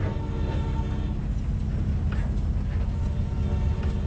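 Diesel freight train rumbling steadily past, heard from inside a car, with a few scattered knocks and taps against the car.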